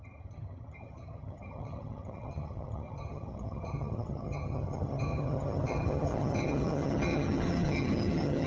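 Metra bilevel commuter train pulling into the station, its rumble and the noise of its wheels on the rails growing louder as the cars roll past, while a bell dings steadily throughout. The sound drops away near the end.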